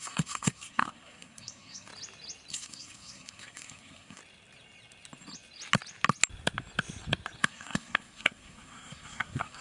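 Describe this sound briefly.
A stone pestle knocking in a stone mortar, pounding dried red chillies with salt, in two runs of quick sharp strokes with a pause between them.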